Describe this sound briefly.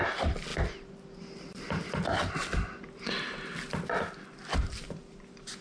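Knife cutting a soft potato-and-onion Spanish tortilla into cubes, each cut ending in a knock on the cutting board.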